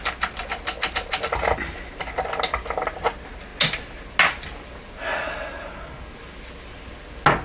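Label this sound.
clicks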